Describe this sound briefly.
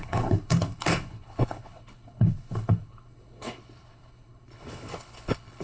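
A trading-card hobby box being unsealed and opened by hand: rustling, crinkling and tearing of its wrapping and seal, with scattered thunks and taps as the box and its purple inner card case are handled.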